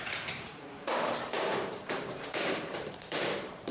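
A giant Jacob's ladder-style toy of hinged white panels flipping and clacking down its chain: about six sharp clattering bursts, each trailing off briefly, starting about a second in and roughly half a second apart.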